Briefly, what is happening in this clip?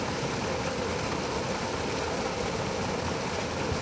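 Mountain stream rushing over granite boulders in a small cascade: a steady, even rush of water.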